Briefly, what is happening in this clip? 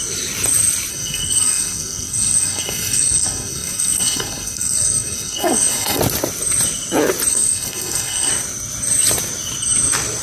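Crickets chirping in a steady, evenly spaced rhythm.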